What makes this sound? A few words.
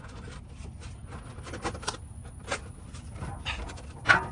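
wire handling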